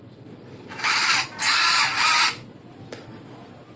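Rover 5 tracked robot chassis's electric gear motors whirring in three short bursts, each about half a second long, as the tracks are driven back and forth by remote control.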